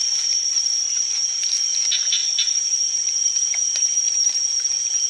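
Steady, high-pitched insect trilling in one unbroken tone, with a few faint clicks about one and a half seconds in.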